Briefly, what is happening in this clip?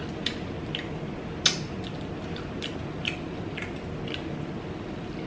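Close-miked mouth sounds of someone chewing fried fish.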